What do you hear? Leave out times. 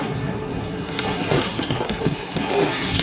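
Water splashing beside a kayak as a hooked fish is played to the side and netted, with wind on the microphone.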